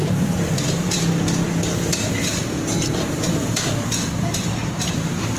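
Dishes and utensils clattering over the steady din of an eatery: short sharp clinks and knocks come about twice a second, with a ringing clink near the end.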